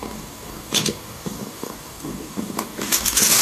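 Domestic cat purring softly, low and uneven. There is one sharp click about half a second in, and a burst of rustling near the end.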